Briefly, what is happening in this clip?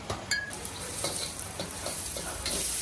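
Food frying in a hot wok with a steady sizzle and a low rumble underneath. A metal utensil knocks and scrapes against the wok several times.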